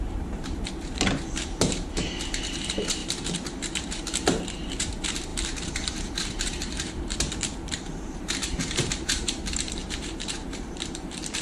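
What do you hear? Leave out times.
Two 3x3 speedcubes being turned fast, one of them a Valk3 Mini M solved one-handed.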